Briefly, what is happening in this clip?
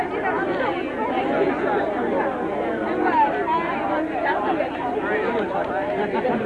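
Many people talking at once: steady, overlapping crowd chatter with no single voice standing out.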